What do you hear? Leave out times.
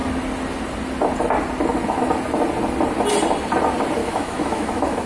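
Nargile (hookah) water bubbling as smoke is drawn through the base.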